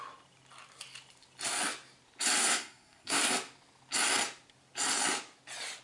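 Ramen noodles being slurped: a run of six loud, hissy slurps, each about half a second long and coming roughly once a second, starting about one and a half seconds in.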